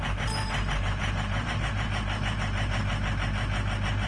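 Ford 6.0L Power Stroke V8 turbodiesel idling cold with an even, fast pulsing, heard from inside the cab. Its injector fuel compensation is switched off for a power-balance test, and injectors 1, 3 and 7 are out of balance, the cause of the customer's rough cold start.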